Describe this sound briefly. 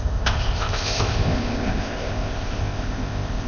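Car engine idling, heard from inside the cabin as a steady low hum.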